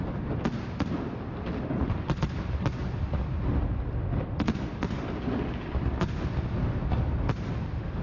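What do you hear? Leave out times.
Castillo fireworks show by Pirotecnia Martí.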